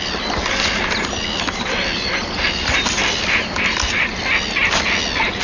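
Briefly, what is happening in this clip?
A colony of black-headed gulls calling.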